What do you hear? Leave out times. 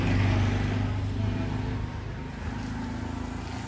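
A motor vehicle passing close by on a street.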